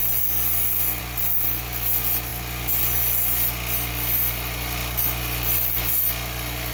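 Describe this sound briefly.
Bench grinder motor running with a steady hum while a stainless steel antenna whip is touched against the wheel in a series of short strokes, each a hissing grind, rounding off the cut tip.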